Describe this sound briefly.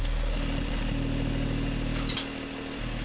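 Mercedes-AMG E53's 3.0-litre turbocharged inline-six exhaust, heard from behind the car at the quad tailpipes. The engine runs steadily.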